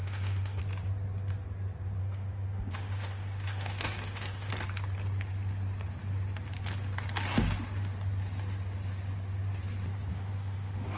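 Instant noodle packet crinkling and rustling as it is handled over a pot of boiling water, with a loud short splash-like hit about seven and a half seconds in as the noodle block goes in, then the noodles bubbling and being turned with tongs. A steady low hum runs underneath.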